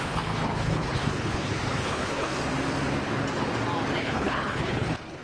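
Street traffic noise with a motor vehicle engine running close by and voices mixed in. It cuts off abruptly about five seconds in, leaving quieter street ambience.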